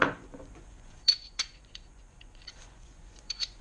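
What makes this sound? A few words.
ratchet wrench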